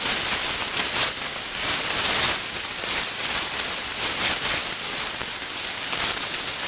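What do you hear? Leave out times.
Outdoor ambience run at time-lapse speed: a hiss full of rapid crackles.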